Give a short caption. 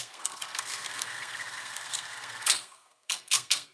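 A Betamax cassette pushed into a Sony SLO-1400 Beta VCR, whose loading and tape-threading mechanism clicks and clunks.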